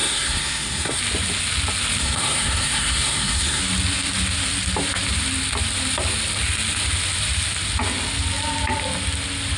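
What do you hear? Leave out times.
Sliced onions, carrots and green chillies sizzling in hot oil in a non-stick kadai as they are stir-fried, with a steady hiss and scattered sharp clicks of the spatula scraping and tapping the pan.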